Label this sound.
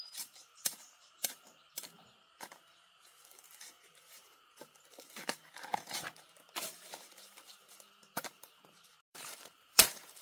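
snapping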